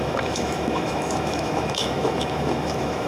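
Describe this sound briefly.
A person chewing a mouthful of steak close to a clip-on microphone, with scattered sharp mouth clicks.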